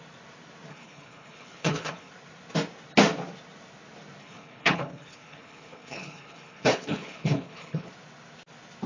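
Kitchenware knocking against a stainless steel sink as a mesh strainer and plastic bowl are set down and a wooden cutting board is laid across the sink. It is a series of separate sharp knocks and clatters, the loudest about three seconds in.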